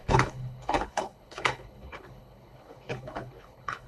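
Hands unwrapping and handling a small cosmetic item and its packaging: a run of short clicks and rustles, busiest in the first two seconds, then a few scattered ones.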